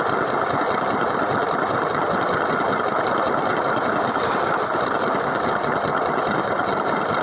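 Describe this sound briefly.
A Lego train's small electric motor and gearing whirring as the train rolls on plastic Lego track, heard close up from on board.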